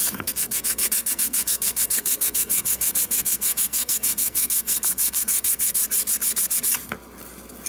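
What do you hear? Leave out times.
Sandpaper rubbed in rapid back-and-forth strokes over the filler-patched body of a small Matchbox garbage truck model. The strokes come in two long spells with a short break between them.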